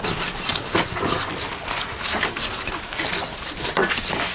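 Meat cleaver hacking and cutting into a raw pig carcass: irregular knocks and cuts, the loudest about three and a half seconds in.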